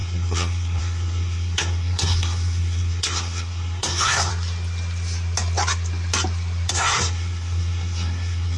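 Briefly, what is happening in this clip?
A spatula scraping and knocking against a pan in irregular strokes as crumbled paneer is stirred into the frying masala, over a sizzle of frying. A steady low hum runs underneath.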